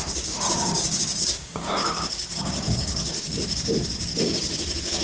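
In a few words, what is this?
pencil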